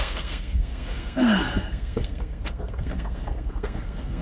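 Food jars and bags being handled and stowed in a truck-cab fridge drawer: faint rustling and light knocks over a steady low hum, with a short low grunt-like voice sound about one and a half seconds in.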